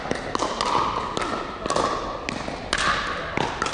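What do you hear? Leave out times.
Pickleball paddles striking the hard plastic ball during a rally.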